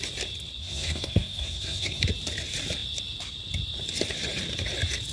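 Steady, high-pitched insect chorus drone, with scattered clicks and rustles of hands and a knife working in dry leaf litter.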